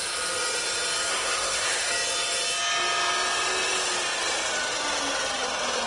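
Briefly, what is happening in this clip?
Evolution EVOSAW380 dry-cut metal chop saw, a 15-inch toothed blade driven through a gearbox, cutting through 3/16-inch steel angle with a loud, steady cutting noise laced with ringing tones.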